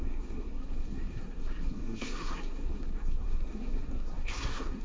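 Tequila pouring from a glass bottle into a blender jar, a running trickle of liquid with two brief louder gushes, about two seconds in and near the end.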